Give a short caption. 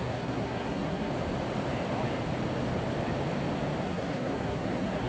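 Ocean surf breaking on the beach in a steady rush, with wind rumbling on the microphone.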